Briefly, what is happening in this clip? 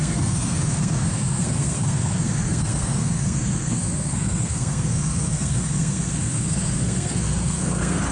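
Outdoor background.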